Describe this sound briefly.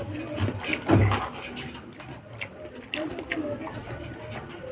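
Close-up eating sounds from a person eating by hand: scattered wet mouth clicks and soft chewing noises.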